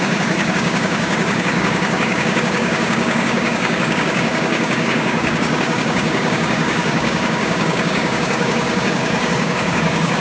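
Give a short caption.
Pressline Prima web offset printing press running: a loud, unbroken machine din of several steady hums over a dense, fast clatter.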